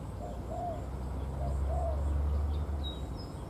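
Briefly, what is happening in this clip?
Spotted doves cooing.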